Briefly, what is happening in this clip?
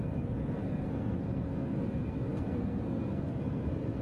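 Airbus A319 jet engines and rushing air heard from inside the cabin during the climb after takeoff: a steady deep rumble with a faint even hum over it.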